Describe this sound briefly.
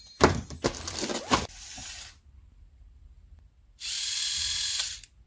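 A few sharp clicks.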